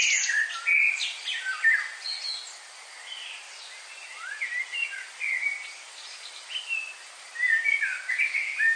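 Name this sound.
bird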